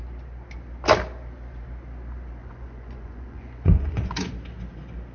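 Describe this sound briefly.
Magnavox console stereo's automatic record changer cycling.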